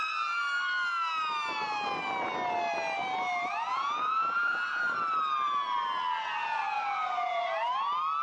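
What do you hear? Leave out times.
Several fire-truck sirens wailing at once, each rising and falling in pitch out of step with the others, so the wails overlap without a break.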